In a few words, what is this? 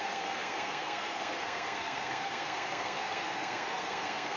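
train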